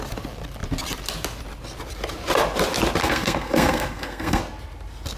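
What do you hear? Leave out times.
A cardboard toy box being handled and opened by hand: scraping, rustling and knocking of cardboard and plastic packaging.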